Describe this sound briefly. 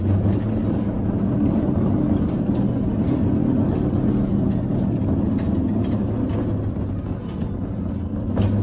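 Plastic shopping cart wheels rolling over a hard store floor.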